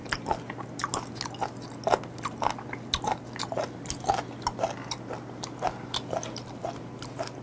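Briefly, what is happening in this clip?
Close-miked chewing of unfermented skate nose (hongeo-ko), a crunchy cartilage.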